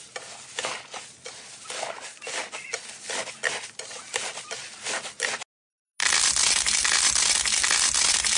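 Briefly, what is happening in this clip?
Hands working slime in three clips: gold leaf foil over crunchy slime crinkling under pressing fingers, many quick crackles.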